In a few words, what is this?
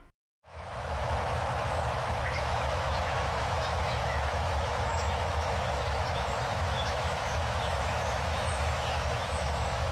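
outdoor ambience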